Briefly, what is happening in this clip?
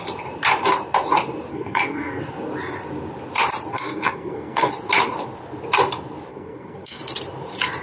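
Metal spanners and pliers clinking and clattering as they are picked up, dropped and knocked together, in irregular sharp clinks with short pauses between.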